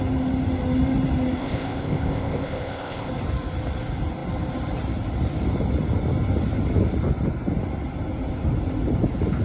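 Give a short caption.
Sumitomo Kobelco crawler excavator working under load: a steady diesel engine rumble with a hydraulic hum.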